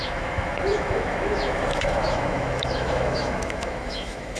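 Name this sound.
birds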